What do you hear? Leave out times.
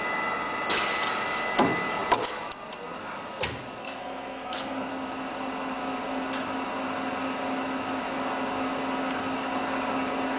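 Hydraulic compressor-shell cutting machine at work: a steady machine whine throughout.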